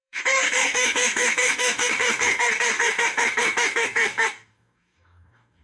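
A duck quacking in a fast, even run of short calls, about five quacks a second, cutting off suddenly a little after four seconds in.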